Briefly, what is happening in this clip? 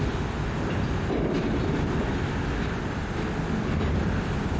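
Freight cars (centerbeam flatcars and a covered hopper) rolling slowly past close by: a continuous rumble of steel wheels on rail with scattered clacks over the joints.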